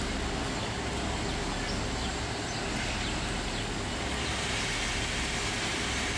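Chicago North Shore and Milwaukee electric interurban cars rolling past on the track, a steady rumble of wheels on rails.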